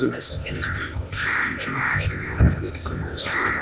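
Harsh, caw-like bird calls a few times, over light clicks from hands handling the plastic mini sewing machine.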